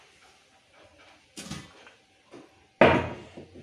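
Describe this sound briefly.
Brief speech.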